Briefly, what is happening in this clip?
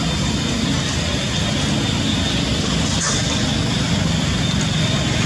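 Motor vehicles passing on a nearby road over a low engine hum.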